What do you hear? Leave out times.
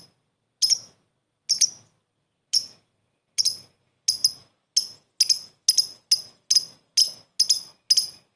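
Blue masked lovebird calling.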